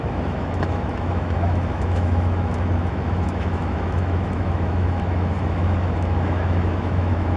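Steady low hum over an even rushing noise from a large container ship passing close by under way, with a few faint light ticks.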